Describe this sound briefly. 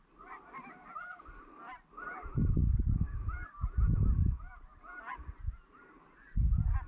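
A flock of snow geese calling: many short, high honks overlapping again and again.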